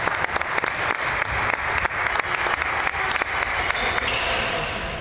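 Spectators clapping, dying down about four and a half seconds in.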